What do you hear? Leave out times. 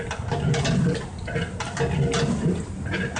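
Long metal ladle stirring a thick curry in a large aluminium pot, scraping and knocking against the pot's sides in irregular clanks.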